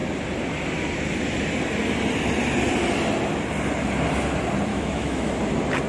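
Steady roadside noise of vehicles, a little louder in the middle, with one short click about five and a half seconds in.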